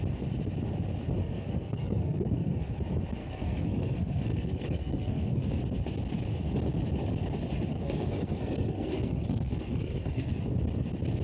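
Passenger train running at speed, heard from inside the coach: a steady low rumble of the wheels on the track with wind rushing over the microphone.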